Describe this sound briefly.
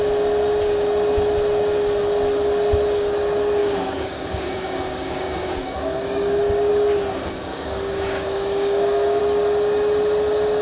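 Vacuum cleaner running steadily while van seats are vacuumed, a constant motor whine whose pitch dips briefly several times.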